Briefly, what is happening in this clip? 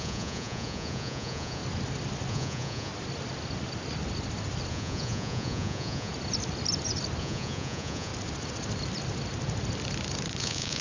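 Outdoor insect sounds.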